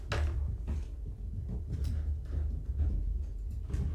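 Irregular soft thumps and scuffles of kittens running and wrestling on a rug and rubber floor, over a steady low hum.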